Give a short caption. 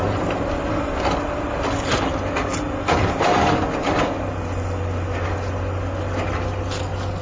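Hydraulic crawler excavators working some way off: a steady low diesel engine drone with scattered sharp knocks and clatters.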